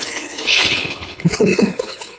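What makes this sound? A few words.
dog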